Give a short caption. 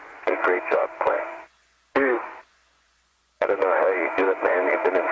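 Radio voice chatter from the spacewalk: a string of short spoken transmissions, thin and narrow like a radio loop, each cut off sharply with dead silence between them. The exchanges are spacewalk crew and ground talking the connector work through.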